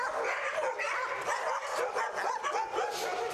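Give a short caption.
Many shelter dogs in outdoor kennel runs barking and yelping at once, a dense overlapping chorus that goes on without a break.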